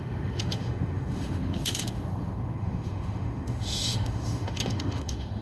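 Plastic Connect Four discs dropping into the grid: a few sharp plastic clicks, the loudest about one and a half seconds in, over a steady low background noise.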